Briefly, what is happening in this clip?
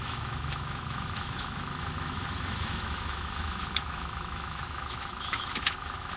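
A steady low engine rumble with a faint steady whine above it, and a few light clicks.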